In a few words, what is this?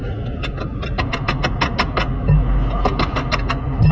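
ratchet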